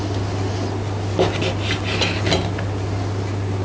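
Steel kitchen knife slicing dried chicken basturma on a wooden cutting board. A sharp knock of the blade on the board comes about one and a half seconds in, then a few softer scrapes and taps, and a second knock about a second later.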